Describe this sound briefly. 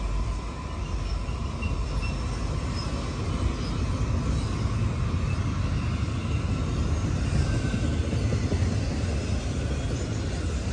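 Norfolk Southern intermodal freight train passing.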